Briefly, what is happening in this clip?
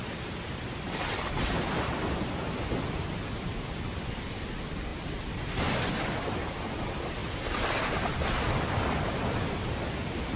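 Lake water surging and splashing around people wading in the shallows.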